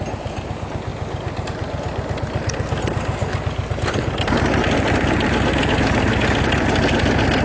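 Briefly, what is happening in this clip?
Lucas Mill swing-blade sawmill with its Kohler engine running under load as the blade cuts through a fir log.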